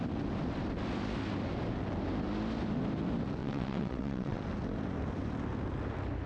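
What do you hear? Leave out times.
Motocross bike engine running hard at speed, its pitch rising and falling with the throttle, under heavy wind noise on the helmet-mounted microphone.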